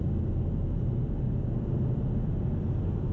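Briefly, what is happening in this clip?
Kia XCeed 1.6 CRDi four-cylinder diesel heard from inside the cabin while driving: a steady low engine and road rumble.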